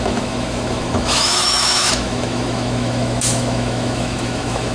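Cordless drill/driver spinning once for just under a second, about a second in, backing out a quarter-inch hex-head screw from a refrigerator door gasket's retainer track. A sharp click follows later, over a steady low hum.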